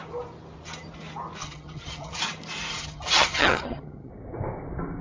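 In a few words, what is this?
trampoline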